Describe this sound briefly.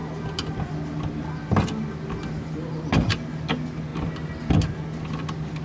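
Screwdriver prying at the centre of a worn plastic tensor roller on a Porsche 911 (996) window regulator.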